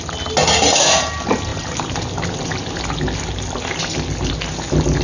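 Thick chicken gravy simmering in a kadai with a low, steady bubbling hiss, the gravy cooked down and thickened. About a second in there is one brief loud noise, louder than the simmering.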